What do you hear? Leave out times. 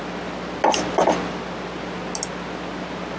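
Light mouse clicks, a few of them in pairs.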